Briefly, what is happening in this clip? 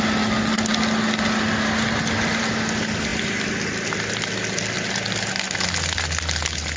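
Case W20F wheel loader's diesel engine running close by as the machine moves over dirt, with a rough crunching of soil and debris under its tyres and bucket.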